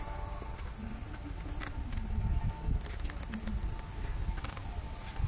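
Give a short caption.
Steady chorus of crickets, a continuous high buzz, over a low rumble, with a few small clicks as the plastic lamp holder and conduit fitting are handled.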